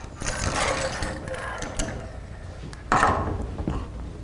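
Metal parts of a motorcycle front fork being handled in a vise: scraping and rattling as the spring and damper rod are worked, with one sharp, loud metal clatter a little after three seconds in.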